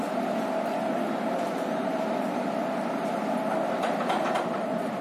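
WAP-4 electric locomotive standing with its machinery running, a loud steady hum. A few short clanks come about four to four and a half seconds in.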